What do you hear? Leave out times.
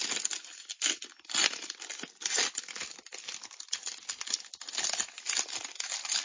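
Metallized plastic snack-cake wrapper being torn open and crinkled by hand.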